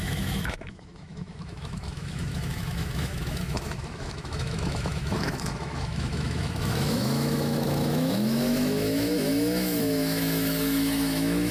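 Drag racing car's engine running loud, then revving hard from about halfway in, its pitch climbing in steps as it accelerates through the gears. It holds high and loud before cutting off sharply near the end.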